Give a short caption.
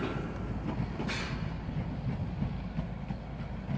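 Tram rolling past close by on its rails: a loud rumble of wheels on track, with short bursts of harsher noise.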